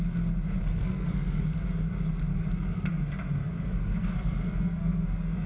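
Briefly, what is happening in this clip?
Hobby stock race car's engine running hard at racing speed, picked up by the car's own onboard camera: a loud, steady drone with scattered sharp knocks and rattles.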